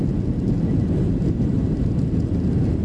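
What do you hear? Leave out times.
Boeing 737-800's CFM56-7B turbofan engines spooling up to takeoff thrust, heard from inside the cabin.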